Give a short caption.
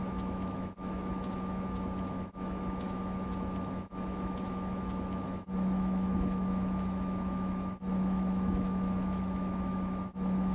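Steady airliner cabin noise: engine and air-system drone with a low hum and a fainter higher tone.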